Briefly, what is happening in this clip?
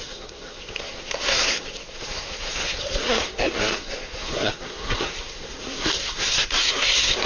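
Close-miked chewing and biting of soft, powdery ice coated in matcha powder: a dense, irregular run of soft crunches and crackles.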